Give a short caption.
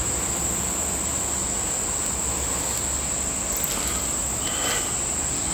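A steady, high-pitched drone of insects calling without a break, with a low rumble underneath.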